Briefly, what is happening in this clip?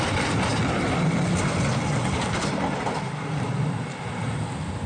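Historic trams (a Konstal, an ex-Vienna Lohner E1 and an ex-Frankfurt Duewag Ptb) passing one after another on street track, giving a steady rumble and motor hum.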